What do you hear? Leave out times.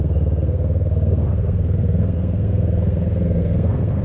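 Motorcycle engine running while riding.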